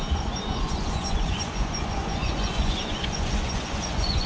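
Outdoor ambience: small birds chirping, with a high, evenly repeated chirp and a steady low rumble underneath.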